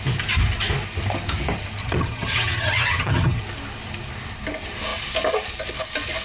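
Chopped onion, green chili and curry leaves sizzling in hot oil in a pot while being stirred with a wooden spatula, with a few sharp knocks of the spatula against the pot, the loudest about three seconds in.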